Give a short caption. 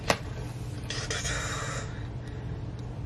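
A woman's soft breaths and a few small clicks over a low steady hum.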